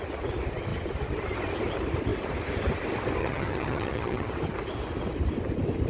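Sea surf breaking steadily on a sandy beach, with wind buffeting the microphone in a low rumble.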